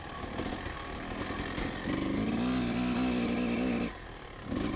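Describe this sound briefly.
Vintage off-road motorcycle engine being ridden hard on a trail, revving up and falling back over and over as the throttle opens and shuts.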